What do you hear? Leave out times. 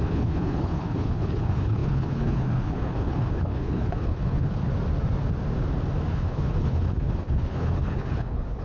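Road traffic of cars and motorcycles heard from a moving bicycle, with a steady low wind rumble on the microphone.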